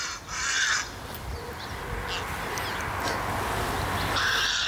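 Recorded grey heron calls played back quietly: one call at the start and another near the end.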